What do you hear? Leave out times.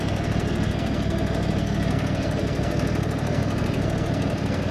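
Craftsman GT3000 riding mower's 23 hp Kohler engine running steadily after a no-start fix.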